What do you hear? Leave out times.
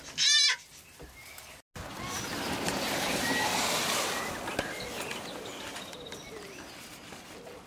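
Goat bleating.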